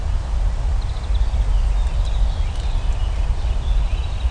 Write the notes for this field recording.
09:00 Berlin, Buch, Mittelbruch / Torfstich 1